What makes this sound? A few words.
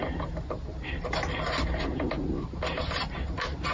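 wooden model parts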